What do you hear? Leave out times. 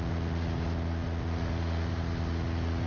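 Cessna 172's piston engine and propeller droning steadily in flight, a deep hum with a few steady tones over it and an even rushing noise.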